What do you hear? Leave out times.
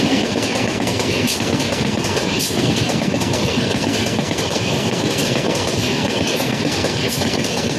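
The August Kranti Tejas Express, hauled by an electric locomotive, approaches at speed.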